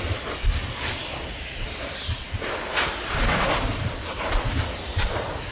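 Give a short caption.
Lava spatter cone of Kilauea's Fissure 16 erupting: a continuous rushing hiss of escaping gas, broken by irregular louder bursts as molten spatter is thrown out.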